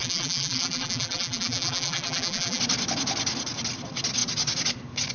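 A pink sponge nail buffer block rubbed in quick, even back-and-forth strokes over a cured gel nail, a rapid scratchy rasp, as the gel surface is lightly buffed smooth for top coat. The strokes break off into a few separate rubs about four and a half seconds in.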